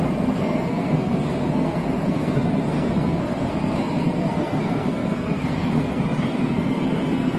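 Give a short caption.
Osaka Metro 30000 series subway train pulling into an underground station and braking: steady rumble of wheels on the rails, with the whine of its inverter-driven traction motors falling in pitch as it slows.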